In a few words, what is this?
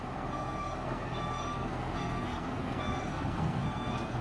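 backup alarm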